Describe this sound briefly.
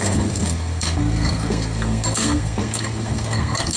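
Ceramic saddle packing pieces clinking as they are handled and dropped one by one into a clear scrubber cylinder.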